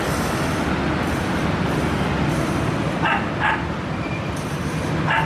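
A small dog yipping in two quick pairs of short barks, about two and a half seconds in and again near the end, over a steady rumble of street traffic.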